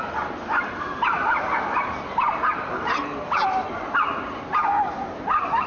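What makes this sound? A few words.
dog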